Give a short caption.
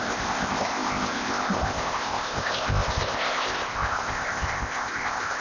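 Shallow stream running fast over flat rock slabs.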